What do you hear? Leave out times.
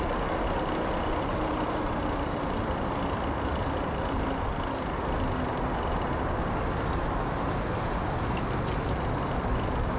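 Steady low rumble of wind on the microphone and road noise from a moving bicycle, with motor traffic going by in the street.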